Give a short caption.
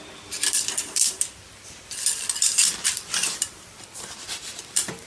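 A pen being batted around by kittens, clicking and scraping irregularly on a tiled floor, with short rustling scrapes in between.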